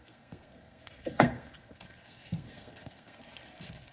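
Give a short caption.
A wooden spatula stirring garri into hot tomato broth in a pot, as the mixture thickens into pinon: soft wet scraping and squishing with many small ticks, and three louder knocks of the spatula against the pot.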